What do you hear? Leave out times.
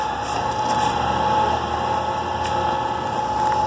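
Electric motor of a Power Caster PC1 powered trailer dolly running with a steady whine and a low hum while it pulls a boat trailer.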